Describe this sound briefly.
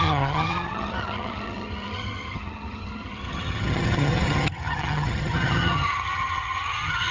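BMW M6 Gran Coupé's twin-turbo V8 revving up and down while its tyres squeal through drifts.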